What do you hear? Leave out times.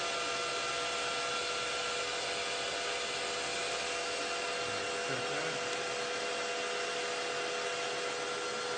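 Precision Matthews PM-1440GT lathe running under its Hitachi WJ200 VFD, a steady machine whine made of several tones.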